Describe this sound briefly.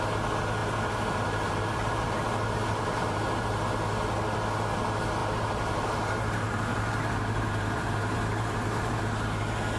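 Bizon Z056 combine harvester at work: its six-cylinder diesel engine and threshing machinery run with a steady, even hum, heard close up from on board the machine.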